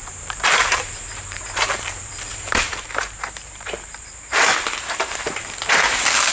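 Oil palm harvesting sickle (egrek) on a long pole hacking at the frond bases in a palm crown: sharp cutting strokes about one second and two and a half seconds in, then louder cracking and rustling of fronds from about five seconds on.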